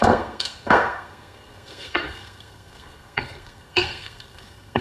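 Wooden spoon stirring wet spaghetti in a stainless steel frying pan, knocking and scraping against the pan about seven times at irregular intervals; the loudest knocks come in the first second.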